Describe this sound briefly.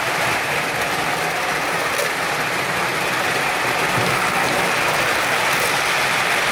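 O scale model trains running on the layout's track: a steady rumble of wheels and motors, with a few faint clicks.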